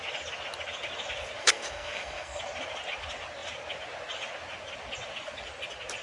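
Blackbirds calling: a faint, steady chorus of many overlapping chirps and chatter, with a single sharp click about one and a half seconds in.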